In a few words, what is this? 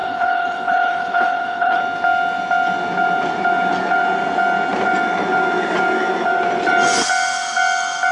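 crossing bell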